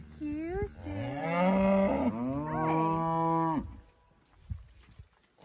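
Beef cows (Angus and Hereford crosses) mooing: a short moo, then two long, loud, overlapping moos that stop about three and a half seconds in. The herd is calling for the grain it expects to be fed.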